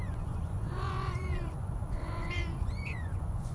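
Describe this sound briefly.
Newborn kittens mewing: about eight short, high-pitched cries, each rising and falling, a couple of them longer.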